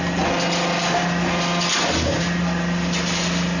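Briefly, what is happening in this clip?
Semi-automatic hydraulic crimped wire mesh machine running: a steady motor and pump hum whose tone shifts several times as the load changes, with a few sharp knocks from the machine's working parts.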